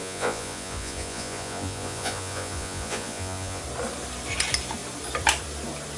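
Marinated beef slices sizzling in a hot nonstick frying pan as more pieces are laid in, with a few sharp clicks of metal tongs against the pan.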